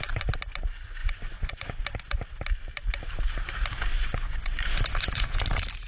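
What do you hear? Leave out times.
Skis running downhill on hard snow, scraping and chattering in a rapid, irregular series of clicks, with wind buffeting the action camera's microphone as a steady low rumble.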